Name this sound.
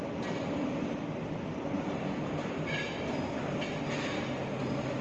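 machinery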